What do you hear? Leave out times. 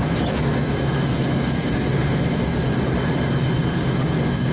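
Inside a DR1A diesel multiple unit running along the line: the steady low drone of the diesel engine and the wheels on the rails.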